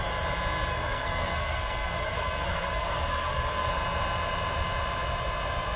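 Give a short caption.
Electric heat gun running steadily.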